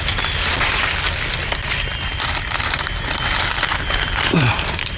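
Dry leaf litter crinkling and crackling, with scattered sharp clicks, as hands and a knife dig mushrooms out of the forest floor. A short falling tone sounds near the end.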